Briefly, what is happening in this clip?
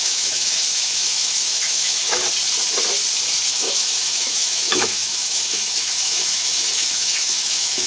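Steady hiss of water running out of a dismantled stopcock, left open to drain because the supply cannot be shut off. There are a few light clicks of hands on metal pipe fittings.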